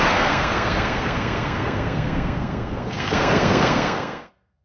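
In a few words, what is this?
ocean waves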